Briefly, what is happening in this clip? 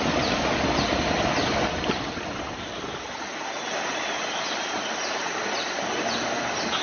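Steady rushing noise of a flowing forest stream.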